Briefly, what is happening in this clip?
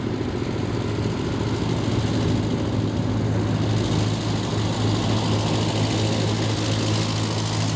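Vintage tractors driving past one after another, their engines running steadily with a low, even drone that changes as each machine comes close and goes by.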